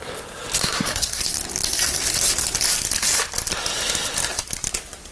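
Red foil wrapper of a football trading-card pack being torn open and crumpled by hand, a run of crinkling and tearing that starts about half a second in, peaks twice and fades out near the end.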